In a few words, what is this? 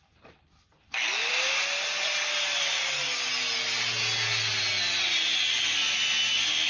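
angle grinder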